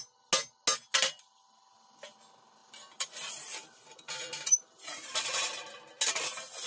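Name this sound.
hammer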